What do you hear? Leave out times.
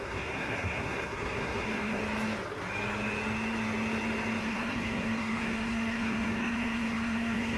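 Ikon countertop blender motor running, puréeing tomatoes, onion and chili.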